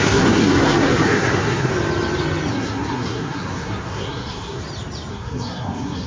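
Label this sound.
rooster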